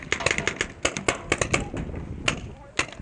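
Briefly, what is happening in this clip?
Paintball markers firing.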